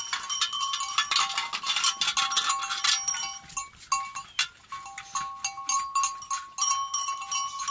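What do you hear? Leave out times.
Two shepherd dogs lapping and chewing their food from metal bowls: a steady run of quick wet clicks and slurps, with now and then a clink of the bowl. A steady high ringing tone sounds underneath.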